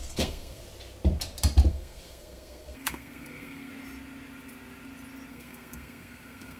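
Handling knocks and thumps from the camera being carried and set down, then a sharp click about three seconds in, followed by a faint steady low hum.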